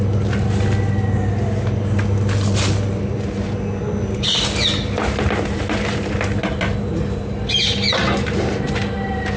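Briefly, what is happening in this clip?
Loose soil being poured into a terracotta pot and pressed down by hand over vegetable peels and dry leaves.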